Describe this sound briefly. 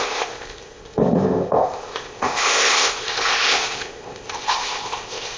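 Plastic bubble wrap rustling and crinkling as it is pulled off a ceramic bowl.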